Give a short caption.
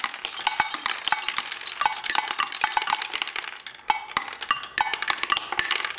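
Wooden Marble Machine 2.1 running: a dense, continuous clatter of glass marbles rolling, clicking and dropping onto wood and metal parts.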